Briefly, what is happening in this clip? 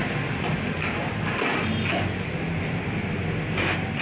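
Scissors cutting the packing tape and cardboard of a laptop box: scattered short sharp snips and scrapes, over a steady low hum.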